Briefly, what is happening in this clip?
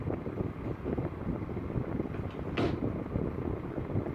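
A wooden dresser drawer being pulled open and knocked about by a small child.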